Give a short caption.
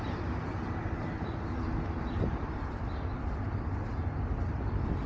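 Outdoor street ambience: a steady low rumble of traffic, with a few faint high bird chirps.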